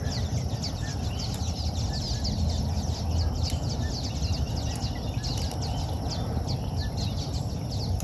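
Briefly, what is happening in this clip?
Outdoor field ambience: a steady low rumble with many faint, short high ticks and chirps.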